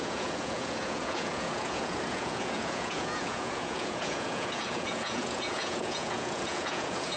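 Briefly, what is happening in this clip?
Passenger train running, heard from aboard.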